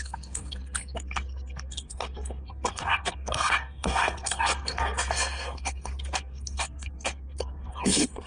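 Close-miked chewing and wet mouth sounds of eating rice porridge, with sharp clicks and scrapes of a metal spoon against an earthenware pot, over a low steady hum.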